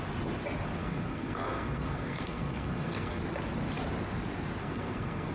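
Scattered light clicks and ticks, about one every second, from handling the machine's casing and a screwdriver working its screws, over a low steady hum.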